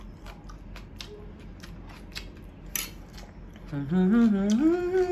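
Small, scattered wet clicks and smacks of someone eating sticky rice and grilled catfish with their fingers. About four seconds in, a person starts humming a wavering, gliding tune with their mouth closed, louder than the eating sounds.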